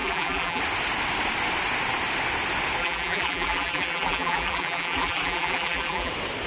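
Steady rush of a monsoon waterfall, an even roar of falling water.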